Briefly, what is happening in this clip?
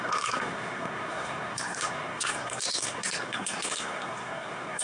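Raw giant river prawn shells being cracked, snapped and peeled apart by hand on a plastic cutting board: irregular crisp clicks and small cracks.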